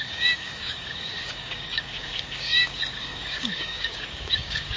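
Evening chorus of frogs and insects: a steady high-pitched drone with short chirping calls every second or two, and a few light clicks.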